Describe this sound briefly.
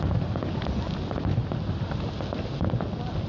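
Fireworks going off: a rapid, uneven string of sharp bangs and crackles over a continuous low rumble.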